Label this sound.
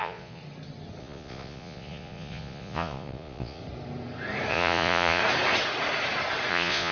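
hand dryer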